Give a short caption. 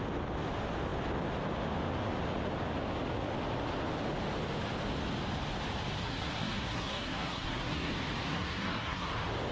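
Loud, steady rush of wind over the jumper's camera microphone during wingsuit flight.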